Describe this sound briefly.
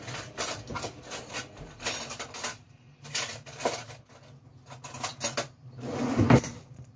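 A glass jar of garlic chili being handled.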